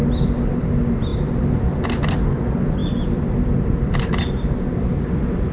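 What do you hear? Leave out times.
Steady low outdoor background rumble.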